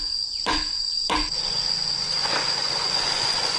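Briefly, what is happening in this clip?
A steady high-pitched insect drone runs throughout.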